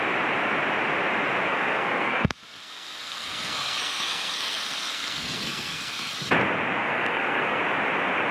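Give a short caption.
Steady loud static hiss from the Cessna 152's COM radio, which the pilot thinks is slowly dying.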